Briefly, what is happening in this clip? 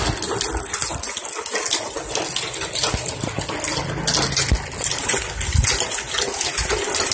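Hard plastic wheels of a toddler's ride-on toy motorbike rolling over rough concrete: a continuous gritty scraping rattle full of small ticks.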